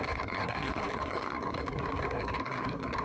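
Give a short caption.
Inside the Abarth's cabin while it drives: engine and tyres on a wet road.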